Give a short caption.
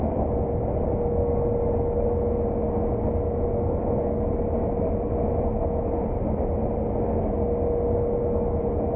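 Claas Lexion 600 TT combine harvester heard from inside its cab while combining oilseed rape: a steady drone of engine and threshing machinery. A constant whine sits over it, and nothing changes.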